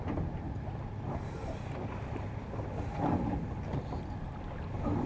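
Wind buffeting the microphone as a steady low rumble, with water washing along the hull of a sailboat under sail.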